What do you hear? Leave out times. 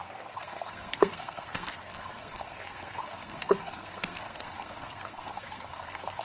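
Water running and trickling steadily.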